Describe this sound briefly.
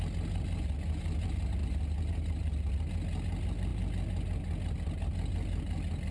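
Rat rod's exposed engine running at idle with a steady, loud low rumble, heard from inside the cab.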